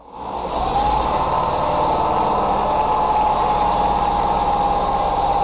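1979 Briggs & Stratton engine on a motorized bicycle starting up for its first run after being fitted. It catches about a third of half a second in, builds up within a second and then runs steadily.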